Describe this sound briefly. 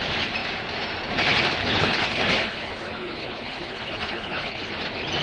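Cabin noise of a moving double-decker bus.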